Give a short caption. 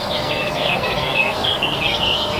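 Many songbirds singing together in a continuous chorus of chirps and trills.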